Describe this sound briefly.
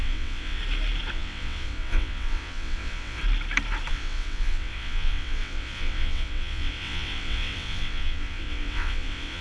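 Wind buffeting the microphone with a steady low rumble, over the rush and hiss of water along the hull of a small sailing yacht under way.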